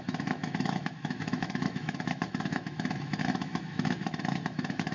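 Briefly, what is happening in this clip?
Turbocharged 2.0-litre 4G63 inline-four of a Mitsubishi Lancer Evo 9 Group N rally car on a Pectel engine ECU, idling with a rough, rhythmic, pulsing beat.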